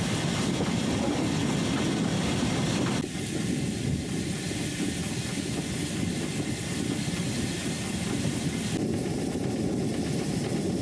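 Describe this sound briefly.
L&YR Class 27 0-6-0 steam locomotive No. 52322 moving slowly with its coaches: a steady hiss of steam escaping around its cylinders, with the wheels clicking over the rail joints.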